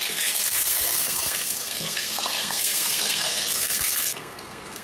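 Peeled hard-boiled eggs frying in hot oil in an aluminium pan, a steady sizzle. About four seconds in it drops sharply to a quieter sizzle.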